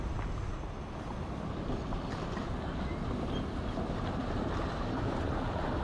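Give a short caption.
Road traffic noise.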